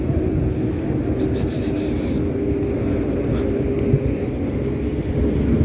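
Traffic noise with bus engines running: a steady low rumble with an even engine hum through it.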